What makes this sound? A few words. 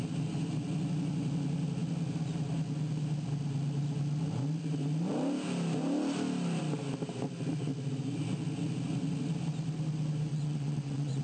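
car engine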